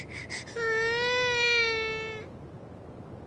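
Newborn baby fussing: three short breathy whimpers, then one long cry of under two seconds that rises slightly and falls away.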